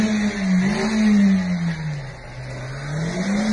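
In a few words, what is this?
car engine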